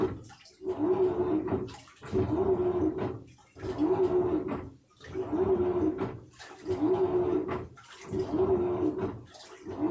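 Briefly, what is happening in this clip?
Samsung washing machine agitating its load.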